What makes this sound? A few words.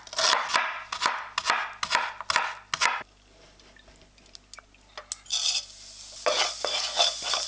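frying pan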